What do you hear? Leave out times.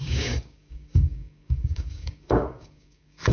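Plastic power-bank housing scraping and clacking as the inner battery pack is worked out of its shell and set down, with irregular sharp knocks.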